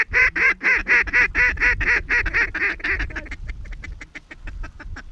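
Hunter's mallard duck call blown in a fast, even run of loud quacks, about five a second, going into a quieter, faster chatter of about ten a second for the last two seconds, the hail-and-feed calling used to pull passing mallards in.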